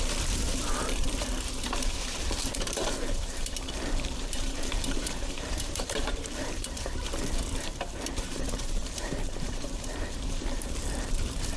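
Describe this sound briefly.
Mountain bike ridden over a wet, rooty forest trail: tyre noise, rattles from the bike and occasional sharp knocks over roots, with wind rumbling on the action camera's microphone.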